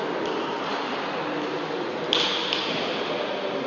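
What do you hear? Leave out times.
Scattered sharp ticks of table tennis balls striking hard surfaces over a steady hall murmur.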